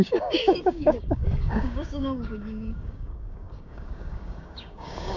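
Voices without clear words: a loud exclamation with a falling pitch at the very start, then wavering vocal sounds for about three seconds. A short breathy hiss follows about four and a half seconds in.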